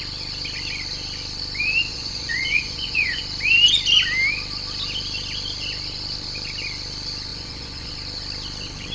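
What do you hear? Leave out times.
Steady high-pitched insect drone.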